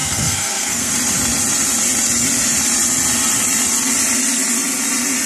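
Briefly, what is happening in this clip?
Compressed air hissing steadily through a hopper spray gun as it sprays textured plaster onto a wall, over a motor running underneath.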